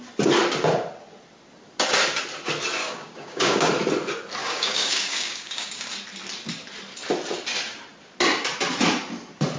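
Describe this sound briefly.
Hard traffic-light parts being handled and lifted out of a cardboard box: irregular knocks and clatters as the pieces strike each other and the box, with scraping against the cardboard between the knocks.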